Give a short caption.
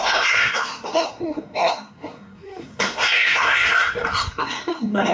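Toddler laughing in repeated bouts.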